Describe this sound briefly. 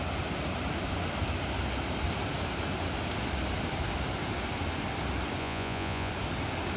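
Waterfall pouring over a stone weir into a pool: a steady, even rush of falling water.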